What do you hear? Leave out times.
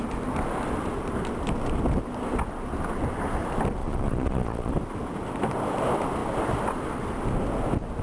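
Wind buffeting the microphone on the deck of a sailboat under way, over the rush of the choppy sea, with a few short ticks.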